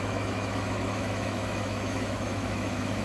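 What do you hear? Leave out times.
Big diesel engines of four-wheel-drive articulated farm tractors working under load while pulling tillage implements, a steady heavy drone throughout.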